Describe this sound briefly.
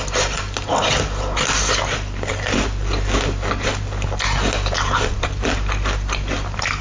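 Close-miked biting and chewing of a frozen watermelon-shaped dessert: irregular crisp crunches and clicks that come in clusters, over a low steady hum.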